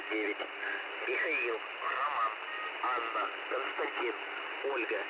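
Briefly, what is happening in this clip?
A Russian voice reading out a coded message, numbers and phonetic-alphabet words such as 'Семён', received on a shortwave radio. The voice is thin and narrow-band, with steady static behind it.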